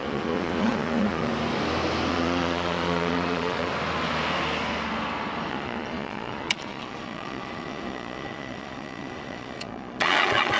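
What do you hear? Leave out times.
Steady street and traffic noise.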